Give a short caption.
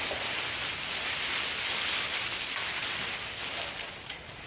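Dry fallen leaves rustling steadily as they pour into a metal trash can lined with a plastic bag.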